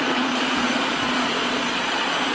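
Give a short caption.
Qihoo 360 robot vacuum running on a wooden floor: the steady whir of its suction fan and brushes.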